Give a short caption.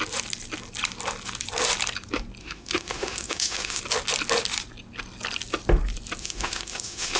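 Close-miked chewing of crisp fried funnel cake: a steady run of small crunches and clicks.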